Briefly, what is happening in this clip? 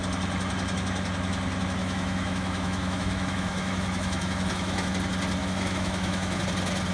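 Heavy diesel engine of a cable-laying plough rig running steadily with a deep, even hum.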